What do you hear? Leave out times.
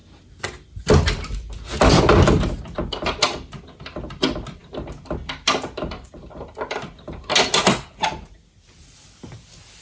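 A run of knocks and thumps from things being handled.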